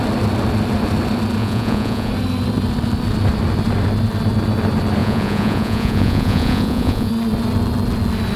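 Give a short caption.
DJI F450 Flamewheel quadcopter's electric motors and propellers humming steadily in flight, heard from the camera on board, over a rushing noise. The pitch of the hum shifts a little now and then as the throttle changes.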